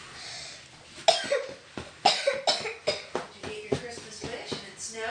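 A person coughing in a long run of short, sharp coughs, about three a second, starting about a second in and tailing off near the end.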